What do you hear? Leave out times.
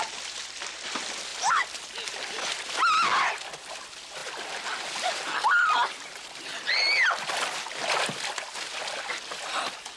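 Splashing and sloshing of muddy water as a woman thrashes in a mud hole, with about six short, high shrieks or cries breaking through the splashing.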